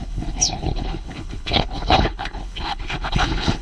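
A small white dog panting close to the microphone, in short, irregular breaths.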